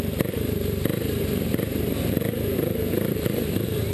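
Single-cylinder speedway motorcycle engine running at low revs as the bike is ridden slowly, its pitch wavering up and down with small throttle changes.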